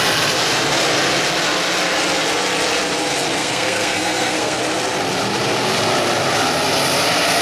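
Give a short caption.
Several UMP dirt-track modified race cars with V8 engines running laps at racing speed. It is a continuous loud engine drone whose pitch rises and falls as the cars go through the corners and past the straight.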